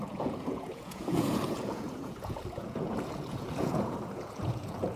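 Choppy water slapping and sloshing irregularly against the aluminium hull of a plate-aluminium boat rocking at anchor.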